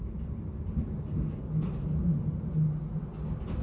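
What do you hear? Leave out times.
Inside a 1981 LHB GT6 tram on the move: a steady low rumble of the running gear on the rails.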